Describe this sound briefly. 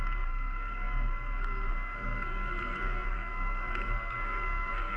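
Large radio-controlled Mitsubishi A6M Zero model's motor and propeller running close to the microphone.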